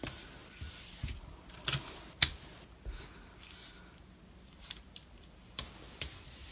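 Hands pressing and smoothing clear tape along the edges of fabric stuck to a sheet of paper: scattered sharp paper clicks and crinkles, the loudest a single snap about two seconds in.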